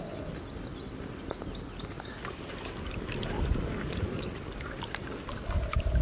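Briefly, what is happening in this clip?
A wooden spoon stirring turmeric-yellow lentils and water in a clay pot over a wood fire, a soft sloshing, with scattered sharp clicks from the fire.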